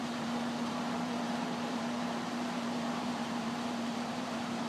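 Steady background machine hum and hiss with one constant low tone, unchanging throughout.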